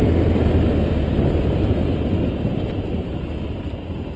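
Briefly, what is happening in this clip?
Yamaha XT660X's single-cylinder engine pulling away, its pitch rising through the first gears with a break at a gear change.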